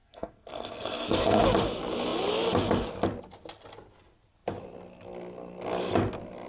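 Corded electric drill running in two bursts against a wooden window frame header while fitting a blind clip. The first burst is louder and about two and a half seconds long. The second, after a short pause, is quieter and ends with a sharp click.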